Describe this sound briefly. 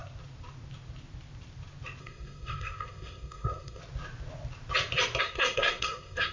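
Metal palette knife mixing thick paint on a palette: quick, light clicks and taps of the blade in short strokes.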